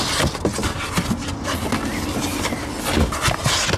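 Handling noise from a cardboard box and foam packing as a heavy power station is lifted out of it: scattered light knocks and rustling, with one heavier thump a little after three seconds in.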